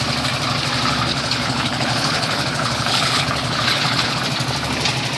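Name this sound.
machinery engine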